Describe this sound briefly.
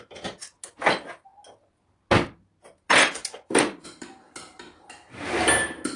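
Metal hand tools and parts of a Multilith 1250 compressor clinking and knocking on a workbench during hand assembly: irregular sharp clicks and clanks, a handful of them louder.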